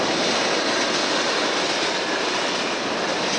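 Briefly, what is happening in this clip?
Conrail freight train's cars rolling steadily past a grade crossing: continuous noise of steel wheels running on the rails.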